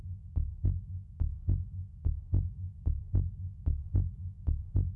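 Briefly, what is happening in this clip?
Recorded heartbeat sound, a steady, even rhythm of deep beats.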